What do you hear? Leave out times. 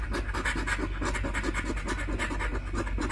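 A coin scratching the coating off a paper lottery scratch-off ticket in rapid back-and-forth strokes.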